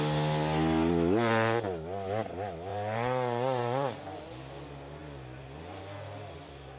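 Hard enduro dirt bike engine revving hard under load, its pitch climbing and then surging up and down with the throttle. About four seconds in it drops to a quieter, steadier note as the bike moves away.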